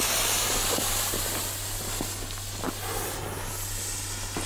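Lit fuse of a firework rocket hissing and sputtering, with a few faint crackles. The hiss swells near the end as the rocket is about to fire.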